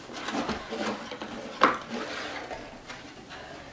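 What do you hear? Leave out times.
A cardboard motherboard box being handled on a table: scattered knocks of the box and lid, and rustling and crinkling of the shiny wrapping and paper inserts inside.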